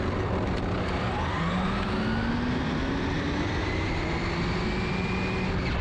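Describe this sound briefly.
Electric 1/8-scale GT RC race cars running on a track: overlapping motor and drivetrain whines rise in pitch again and again as the cars accelerate, over a steady hiss of tyres and running gear.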